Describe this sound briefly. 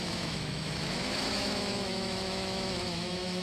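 Brushless motors and propellers of an Armattan FPV quadcopter heard through its onboard camera's microphone.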